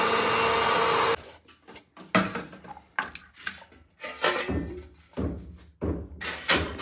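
A steady whirring, like a small kitchen appliance motor, cuts off about a second in. It is followed by a run of irregular knocks and clatters of kitchen utensils.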